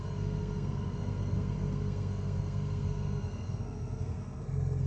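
New Routemaster diesel-electric hybrid bus running, heard from inside the cabin: a low engine rumble with steady whining tones above it. The rumble steps up louder near the end.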